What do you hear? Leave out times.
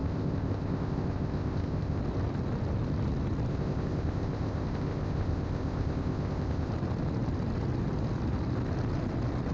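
Steady drone of a light aircraft's engine and propeller in flight, mixed with rushing wind on a camera mounted outside the aircraft under the wing.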